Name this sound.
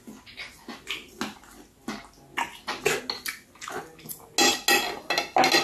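cutlery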